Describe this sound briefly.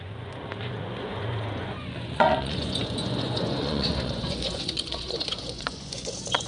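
Cooking sizzle with small crackles and handling noises, from a wok on a wood-fired clay stove.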